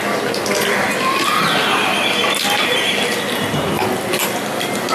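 Close-miked wet eating sounds from a man eating chicken curry by hand: lip smacks and sucking at a chicken bone, heard as a scatter of short wet clicks over a steady background hiss, busiest near the end.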